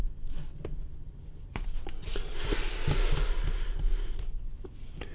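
Paper being handled: a few sharp clicks, then a long rustle and slide of the drawing sheet being moved, lasting about two and a half seconds.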